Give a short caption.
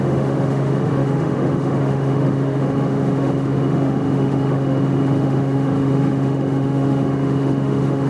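Light helicopter's piston engine and main rotor running steadily, heard from inside the cabin as a constant loud drone with several steady tones.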